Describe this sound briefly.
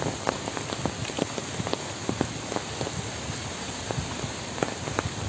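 Steady rain falling on a paved lane and trees: a continuous hiss full of the ticks of single drops.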